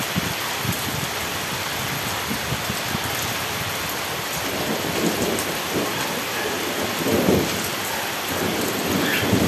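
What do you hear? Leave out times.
Rain falling steadily through a thunderstorm.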